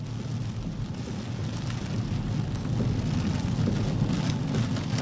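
Steady low rumble of storm wind and road noise inside a moving car, with light rain tapping, growing slowly louder.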